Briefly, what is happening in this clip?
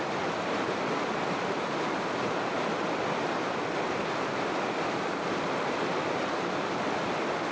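Rushing water of a mountain stream and waterfall, a steady even rush with no other sounds.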